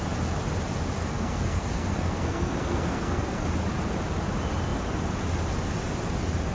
Hong-Kong::WanChai noisy neon by night, 2007
广东, 中华人民共和国/China